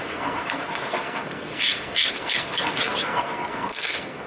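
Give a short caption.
A knife shaving and scraping a wooden spoon blank by hand in quick, short strokes. The strokes come in runs.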